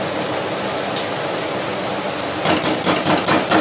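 A steady low hiss, then, a little over two and a half seconds in, a quick run of about eight sharp metal clinks as a metal spoon knocks against the side of a metal kadai while stirring the curry.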